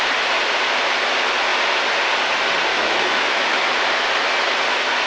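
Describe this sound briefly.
Steady cabin noise of a Mooney single-engine light aircraft in flight: an even hiss of engine and airflow with a faint low hum underneath, the plane descending with its power pulled back.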